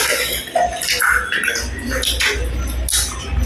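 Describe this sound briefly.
Eating by hand: wet squishing as fingers mix rice and pull apart fish head on the plates, with mouth smacks, heard as scattered short clicks and smacks.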